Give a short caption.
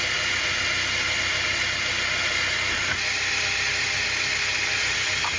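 Cordless DeWalt impact driver driving self-drilling screws through a van's sheet-metal roof.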